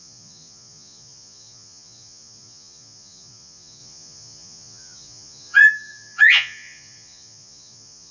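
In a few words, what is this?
bobwhite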